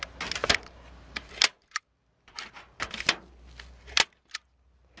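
A hand-squeezed staple gun firing staples to fasten wire mesh over an attic vent: several sharp clacks, a second or so apart.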